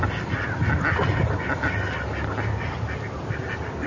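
A flock of ducks on a pond calling faintly, a few soft scattered quacks over a low steady background.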